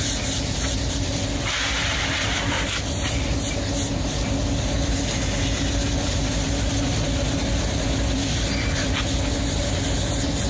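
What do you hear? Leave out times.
Water spray from a hose nozzle hissing against an evaporator coil as it is rinsed clean, over a steady machine hum.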